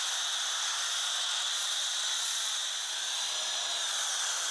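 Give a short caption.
MTM PF22 foam cannon on a pressure washer spraying snow foam onto a car: a steady high hiss of the spray, with a few slight dips in level.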